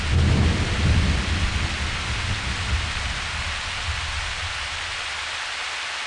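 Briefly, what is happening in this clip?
Thunderstorm.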